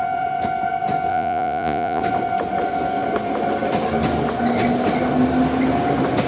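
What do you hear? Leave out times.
Japanese railway level-crossing alarm bell ringing steadily while an Iyotetsu electric commuter train passes over the crossing.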